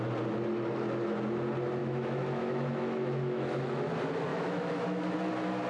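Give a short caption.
Pro stock mini pulling truck's engine running hard under load as it drags the sled.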